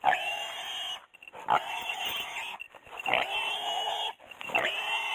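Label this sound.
wild boar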